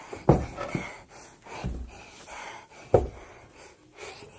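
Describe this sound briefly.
Hard breathing and panting close to a handheld phone's microphone, out of breath from running up and down stairs, with repeated knocks and rubbing of the phone being handled.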